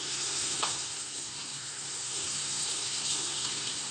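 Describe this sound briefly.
Marinated chicken pieces sizzling steadily in hot oil in a frying pan, with small clicks here and there as more pieces are laid into the pan.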